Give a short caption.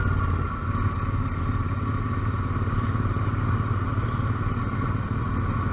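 Motorcycle engine running steadily at low town speed, heard from on the bike: a constant low rumble.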